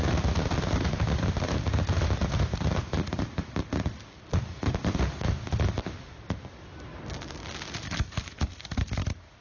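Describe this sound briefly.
Fireworks finale: ground-launched fireworks firing shot after shot in a rapid string of bangs.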